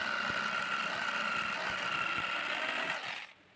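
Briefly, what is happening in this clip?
Electric jigsaw cutting through a wooden board: a steady high motor whine over the rasp of the reciprocating blade.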